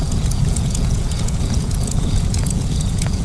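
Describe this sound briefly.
A low, steady rumble with scattered faint crackles.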